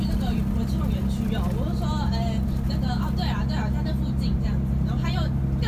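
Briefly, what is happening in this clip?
A woman talking into a microphone on a tour coach, over the coach engine's steady low drone.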